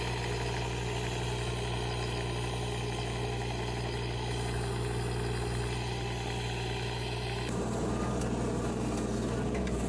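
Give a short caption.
Yanmar mini excavator's diesel engine running steadily as the machine levels soil.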